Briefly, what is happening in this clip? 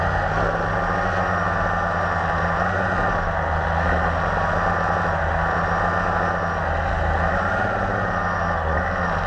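Blade 350QX quadcopter's four electric motors and propellers running steadily, heard muffled through the GoPro mounted on the drone itself. Several tones waver up and down in pitch as the motors speed up and slow down to hold the drone in the air.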